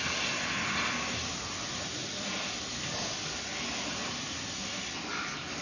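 Steady hissing background noise inside an indoor pig shed; the hiss thins about five seconds in.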